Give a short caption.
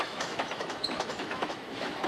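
Diesel locomotive's horn sounding as the train nears.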